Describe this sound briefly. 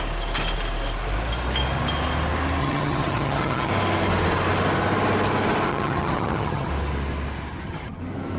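Heavy diesel vehicle engine sounds, laid over the toy footage: a truck engine straining and revving, rising and falling in pitch.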